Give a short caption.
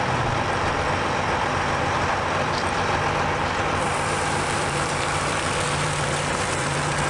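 Mack MP7 diesel engine of a water truck running steadily while it drives the PTO water pump.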